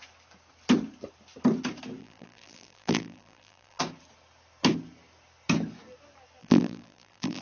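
A run of eight dull knocks, spaced a little under a second apart, each a short thud with little ringing.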